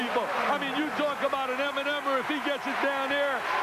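Men's voices talking throughout, over a steady background haze of arena noise.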